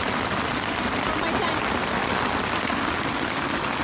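Hail falling steadily: a dense, even patter of countless small hailstones striking a tent and the ground around it.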